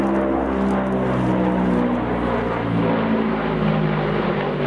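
Antonov An-22 turboprops with contra-rotating propellers droning overhead in flight: a loud, steady propeller drone with a strong hum whose pitch shifts up and down as the aircraft banks past.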